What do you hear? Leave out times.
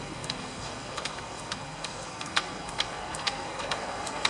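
Star-wheel adjuster of a 2000 Honda CR-V's rear drum brake clicking tooth by tooth as it is turned to back off the brake-shoe adjustment.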